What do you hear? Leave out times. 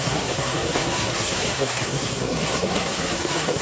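Heavy hail and rain falling: a dense, steady hiss peppered with sharp clicks of hailstones striking a car roof.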